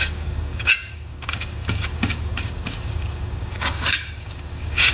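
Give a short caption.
A tool scraping leftover JB Weld epoxy across a cardboard cereal box.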